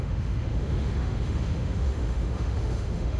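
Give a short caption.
Covered hopper cars of a CSX freight train rolling steadily past on the rails.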